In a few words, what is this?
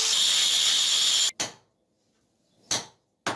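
angle grinder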